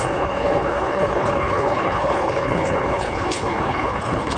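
Interior of a JR Yokohama Line E233-series electric train running: a steady rumble with a constant motor hum, and a few sharp clicks of the wheels over rail joints.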